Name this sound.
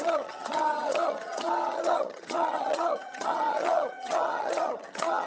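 crowd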